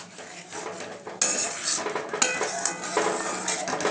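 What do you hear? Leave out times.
A spatula scraping and knocking against a kadai as pointed gourds in a thick milk gravy are stirred, in irregular strokes.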